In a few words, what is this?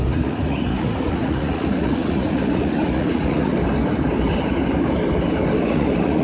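passenger train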